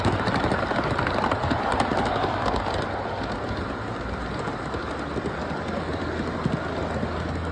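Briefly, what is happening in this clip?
Ridable live-steam miniature train rolling along its track, with wheel clatter and rapid clicking over the rail joints against a dense rushing noise.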